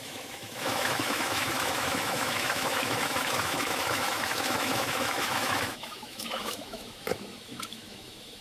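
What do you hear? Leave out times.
Water sloshing and trickling as a metal basin of freshwater clams is rinsed in shallow river water.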